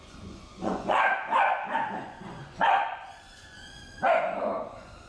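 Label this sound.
dog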